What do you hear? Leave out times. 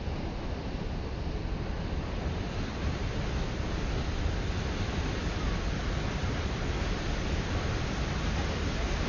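Huka Falls on the Waikato River: a large volume of white water rushing out of a narrow volcanic rock ravine and over the falls. A steady, loud rush of water.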